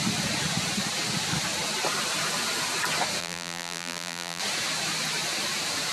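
Steady hiss of outdoor background noise, with a few low thumps near the start and one sharp click about two and a half seconds in.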